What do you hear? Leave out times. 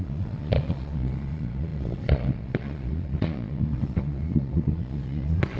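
Distant aerial fireworks shells bursting: about eight sharp, irregularly spaced bangs, each with a short echoing tail, over a steady low rumble.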